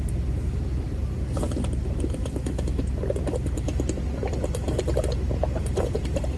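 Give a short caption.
A plastic bottle of pre-workout drink being gulped down, with small irregular clicks and crackles from the plastic and the drinking, over a steady low hum inside a car's cabin.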